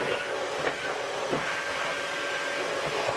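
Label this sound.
vacuum cleaner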